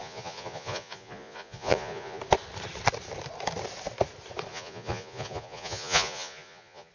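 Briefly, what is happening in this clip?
Irregular knocks, scuffs and footsteps on a hardwood floor as a pad-covered T-bar applicator is worked across it spreading floor finish.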